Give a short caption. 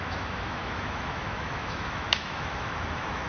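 Steady traffic noise.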